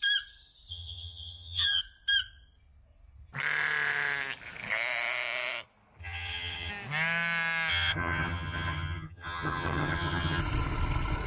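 A keel-billed toucan giving short sharp calls in two pairs, then sheep bleating four times, then a low growl from a grizzly bear that carries on from about eight seconds in.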